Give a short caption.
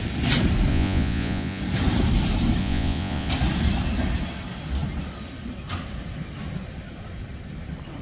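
Tank cars of a CSX freight train rolling past.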